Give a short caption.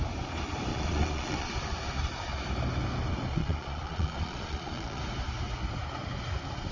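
Wind buffeting the microphone over open water, with a faint wavering engine whine from the Hurricane SS 218 deck boat's outboard running at speed in the distance.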